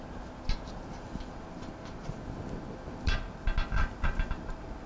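Steel hex bolts clicking against a cast-iron condensate pump tank as they are pushed by hand into its flange bolt holes through a new gasket: a light tap under a second in, then a few sharper metallic clinks a little past three seconds in.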